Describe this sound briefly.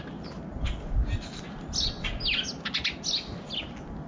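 Small songbirds chirping at a feeder: many short, high chirps in quick runs throughout.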